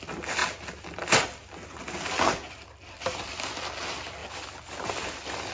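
Padded mailer being torn open and handled, with a sharp rip about a second in and another around two and a half seconds, then rustling and crinkling of the envelope.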